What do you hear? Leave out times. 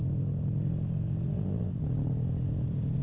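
A vehicle engine running while on the move.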